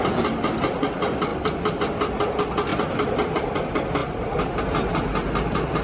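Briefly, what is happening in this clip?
Commuter trains running on the elevated tracks, wheels clacking in a fast, steady rhythm over the rail joints, with the general noise of excavators working beneath.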